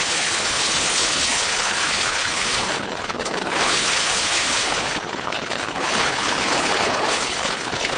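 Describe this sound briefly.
Skydiving freefall.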